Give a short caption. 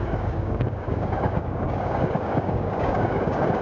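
Metro-North Hudson Line train passing close by on the adjacent track: the locomotive's steady low hum as it goes past.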